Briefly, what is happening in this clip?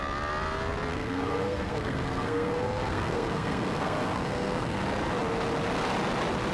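2021 Yamaha R1's crossplane inline-four through a full Akrapovic exhaust, heard from the rider's position.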